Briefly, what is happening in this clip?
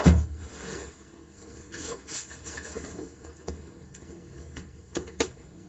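Hard plastic drill carry case being handled on a table.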